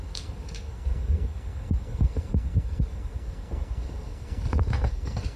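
Kittens play-fighting and pouncing on a futon, then running onto a tatami floor: soft low thuds of paws and bodies, a quick run of about half a dozen thumps in the middle and another cluster near the end.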